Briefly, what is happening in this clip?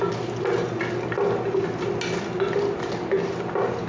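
A wooden spatula stirring whole spices and cashews frying in oil in a nonstick pot. It knocks and scrapes against the pan at irregular intervals while the oil sizzles.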